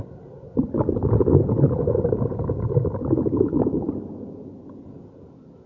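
Muffled, irregular low rumbling of wind and road noise on the microphone of a moving vehicle on a wet road, with a few faint knocks. It swells about half a second in and fades away over the last two seconds.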